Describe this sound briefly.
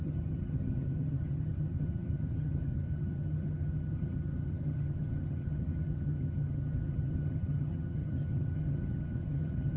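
A Boeing 737-900ER's CFM56-7B turbofan engines at takeoff thrust, heard from inside the cabin over the wing: a loud, steady rumble with a thin, steady whine, through the takeoff roll and into the initial climb.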